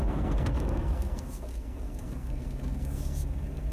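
Jeep Wrangler JKU Rubicon's V6 engine and tyres heard from inside the cab while driving: a low rumble of road noise that eases off, turning about two seconds in into a steadier low engine drone.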